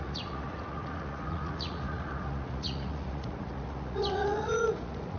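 Short high chirps, each falling in pitch, come roughly once a second. About four seconds in, a drawn-out meow-like cry bends up slightly and then falls away; it is the loudest sound.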